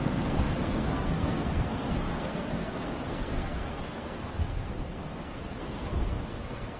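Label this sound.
ocean surf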